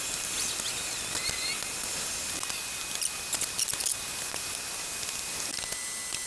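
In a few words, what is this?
spring clamps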